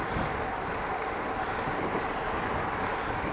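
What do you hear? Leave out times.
Steady rushing street noise of wind and road traffic, even throughout with no distinct events.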